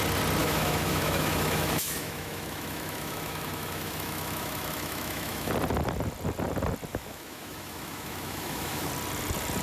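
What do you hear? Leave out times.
Semi truck's diesel engine idling, heard close up in the open engine bay.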